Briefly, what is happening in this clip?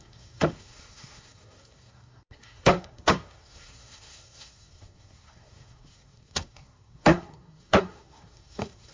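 Cleaver chopping a raw whole chicken on a wooden chopping board.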